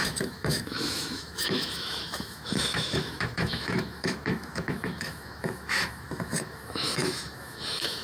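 Handling of a plastic hive debris tray: irregular light clicks, taps and rubbing as the tray is held and tilted over the wax crumbs.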